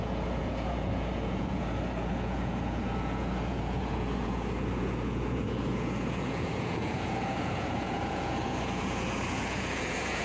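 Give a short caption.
Heavy diesel construction machinery running steadily at a continuous flight auger piling site: the piling rig and the concrete pump truck's engines, a constant low engine drone.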